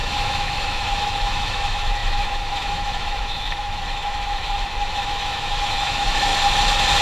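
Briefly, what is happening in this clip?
Motorcycle engine running at a steady, unchanging speed while riding, with wind rumbling on the microphone.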